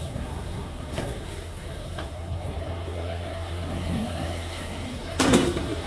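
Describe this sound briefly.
Caterpillar 336 Next Gen hydraulic excavator digging clay and rock: a steady diesel engine drone under a hydraulic whine that rises and falls as the arm moves, with scraping and knocks of the bucket in the rock.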